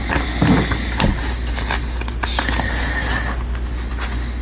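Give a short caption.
Thick-stock Topps Finest Star Wars trading cards being flipped through by hand.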